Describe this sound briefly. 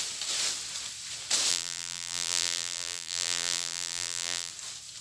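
Dry leaves rustling and crackling in repeated swells as brush is worked and burned.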